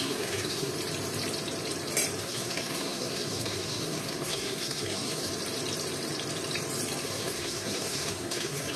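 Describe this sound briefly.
Potato halves frying in hot oil in a metal kadai: a steady sizzle with fine crackling throughout.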